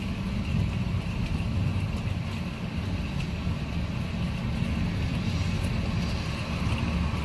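Steady noise of a night thunderstorm: rain and wind with a low, continuous rumble and a few faint ticks.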